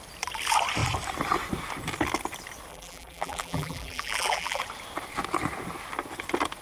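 A baiting spoon scooping a particle and crumbed-boilie mix from a bucket and flinging it out from a small boat, the bait pattering into the water, in two rounds.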